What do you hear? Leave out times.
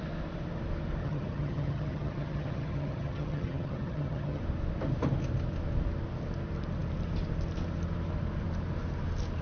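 Tractor engine running steadily to drive the hydraulics as a 12 m vertical slurry dribble bar's booms unfold to working width.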